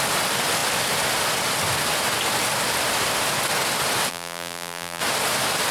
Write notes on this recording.
Regen und Hagel.Rain and Hail.